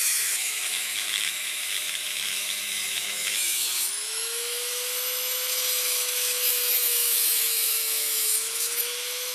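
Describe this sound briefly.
Corded electric angle grinder with a cutoff wheel cutting through sheet-steel panel. The motor spins up to a steady whine and sags in pitch as the wheel bites, with a hissing grind of metal being cut.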